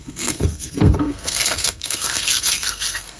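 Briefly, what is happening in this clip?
Masking tape being peeled off the edges of a fibreboard box in irregular rips and rustles.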